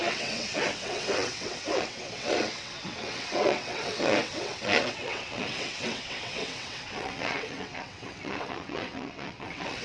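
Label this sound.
footsteps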